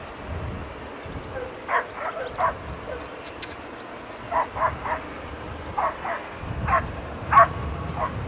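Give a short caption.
A dog barking in short, sharp yips, irregular groups of two or three.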